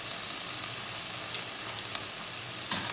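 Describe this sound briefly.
Beef slices and onion rings sizzling as they fry in a pan.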